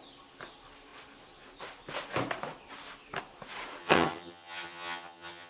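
Hands kneading and pressing whole-wheat bread dough in a plastic bowl: irregular soft squishing and slapping strokes, the loudest a little past three and a half seconds in. A bird chirps a few short, high, falling notes near the start.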